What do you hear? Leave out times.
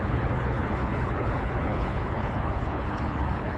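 Steady road traffic noise, an even rumble without a clear engine note.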